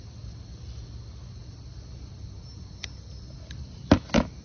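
Steady high-pitched insect chorus, with a few sharp clicks from scissors cutting and handling monofilament fishing line, the loudest two close together near the end.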